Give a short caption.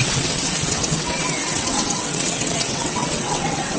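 Battered eggplant slices frying in hot oil in a pan, sizzling and crackling steadily, with a few light clicks of metal tongs as the slices are turned and lifted.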